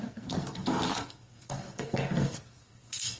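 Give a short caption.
Plastic decorative-edge craft scissors snipping and rasping through paper, with paper rustling.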